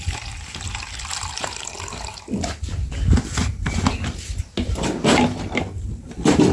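Lemon juice dripping from a plastic hand squeezer into a cup, then irregular knocks and clicks as a plastic jar lid is twisted off and a spoon is dipped into the sugar.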